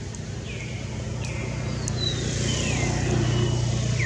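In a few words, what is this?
vehicle engine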